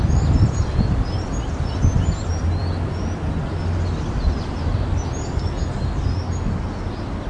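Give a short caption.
Many birds chirping: a scatter of short, high chirps and tweets over a steady outdoor noise with a low hum.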